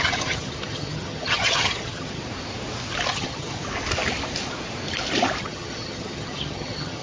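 Shallow muddy water splashing and sloshing in short bursts, five or six times, as feet wade into it.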